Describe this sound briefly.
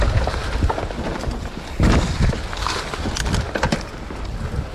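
Wind rumbling on a rider-mounted camera's microphone as a mountain bike descends a dirt woodland trail, with tyre noise and rattling from the bike over the rough ground.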